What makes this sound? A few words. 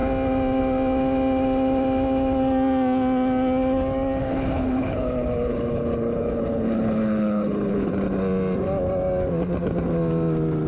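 motorcycle engine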